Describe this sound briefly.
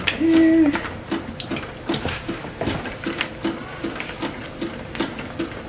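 Sheets of paper being handled and smoothed by hand: rustling with many small clicks and taps, irregular throughout.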